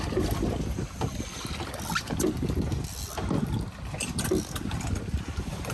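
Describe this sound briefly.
Water washing against the hull of a fishing boat at sea.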